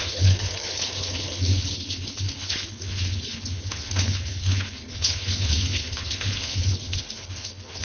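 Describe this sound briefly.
Crepe batter sizzling in an oiled flat pan while a spoon spreads it round, with light scraping clicks, over a low steady hum.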